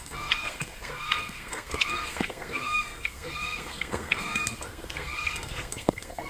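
Helmeted guineafowl calling: one harsh, nasal two-note call repeated steadily about every three-quarters of a second, around ten times.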